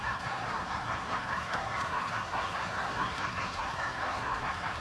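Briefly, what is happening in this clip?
Model railway train running steadily round the layout's track, heard close up from one of its own wagons: a continuous whir and rattle of small wheels on the rails and the locomotive's motor.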